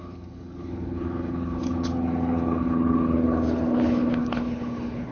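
A vehicle passing, its engine and road noise swelling from about half a second in and fading near the end, over a steady low hum.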